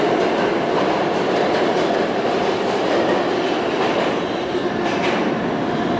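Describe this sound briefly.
R160 New York City subway train pulling out of the station.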